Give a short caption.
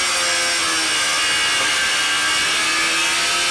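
Hercules 11-amp 4½-inch angle grinder cutting steel DOM tubing under heavy hand pressure: the motor's whine wavers in pitch as it loads down, over the harsh hiss of the cut.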